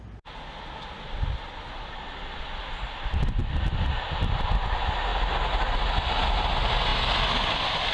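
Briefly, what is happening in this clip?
Class 43 HST diesel power cars and coaches passing through stations at speed: a loud, steady rush of engine and wheel noise.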